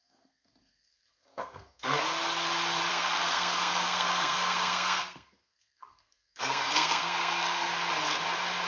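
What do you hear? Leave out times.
Hand-held immersion blender puréeing boiled asparagus stalks into a sauce.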